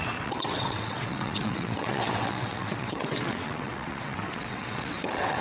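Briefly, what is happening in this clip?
Tennis serve and baseline rally on a hard court.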